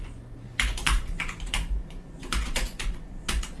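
Typing on a computer keyboard: a quick, irregular run of key clicks as a spreadsheet formula is keyed in and entered.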